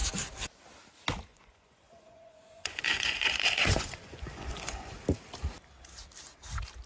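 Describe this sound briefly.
Axe and large knife chopping raw cow's head and feet pieces on a wooden stump: a few sharp chops.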